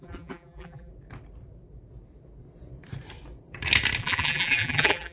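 Scratch-off circle on a paper savings-challenge card being scratched off in a quick burst of about a second and a half, after a few light handling clicks.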